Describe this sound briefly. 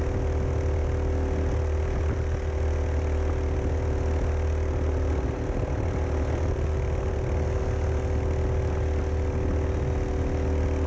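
Mokai motorized kayak's small gasoline engine running steadily through a prototype muffler, a constant drone with no change in speed.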